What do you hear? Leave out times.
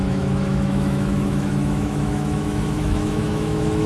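BMW M42 1.8-litre four-cylinder engine, heard from inside the car and driven hard on track.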